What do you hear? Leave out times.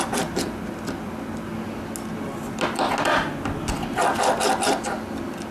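Small precision screwdriver scraping and clicking as screws are backed out of a Blackview BV5000's middle frame, with light knocks from handling the phone.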